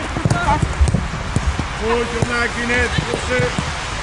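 Footballs being struck in a passing drill on a grass pitch: several sharp thuds of boots kicking the ball at irregular intervals. A player's voice calls out a few short times in the second half.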